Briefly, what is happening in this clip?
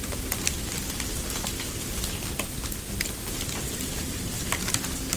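Snow sounds: a steady soft hiss with many scattered light crackles and ticks, even throughout.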